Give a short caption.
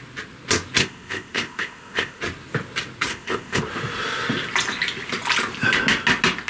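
Paintbrush dabbing and flicking acrylic paint onto gessoed paper, laying in weedy foreground marks: a quick irregular run of sharp little taps with some brushing scrapes.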